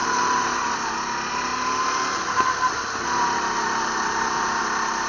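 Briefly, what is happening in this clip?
Go-kart engine running at speed, its pitch wavering slightly up and down with the throttle, heard from the seat of the kart.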